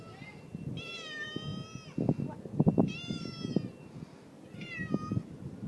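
Domestic tabby cat meowing over and over, about four meows a second or two apart, the first the longest with a falling end. Underneath, an uneven rustling, crackling noise, loudest about one and a half to two and a half seconds in.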